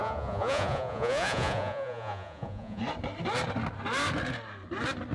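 Lamborghini Aventador's V12 revving twice as it drives past, the pitch rising and falling each time, with a few sharp cracks among the revs.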